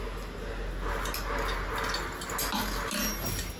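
Dog leash and harness handled as they are lifted out of a drawer: light clicks and rustling, with two sharper clacks a little past two and a half seconds in.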